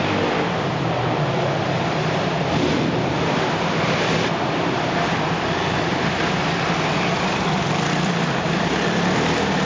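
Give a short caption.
Off-road motorcycle engine running under load.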